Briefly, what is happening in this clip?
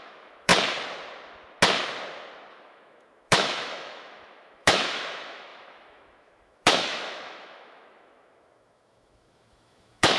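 Russian-made SKS rifle in 7.62×39 fired semi-automatically, ten single shots, each with a long echoing tail.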